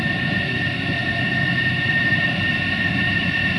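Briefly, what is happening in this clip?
Hybrid shunting locomotive (LHY-M, built by Euroest) running slowly, with a steady high-pitched whine over a low rumble that grows gradually louder as it comes closer.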